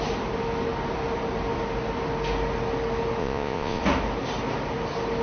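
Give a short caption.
Steady restaurant room noise with a constant hum, and a fork clinking and scraping against a plate several times while spaghetti is twirled and eaten.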